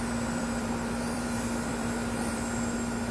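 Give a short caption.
Blade Nano CP X micro RC helicopter in flight: a steady motor whine.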